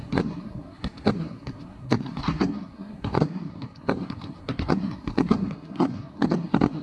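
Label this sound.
fireworks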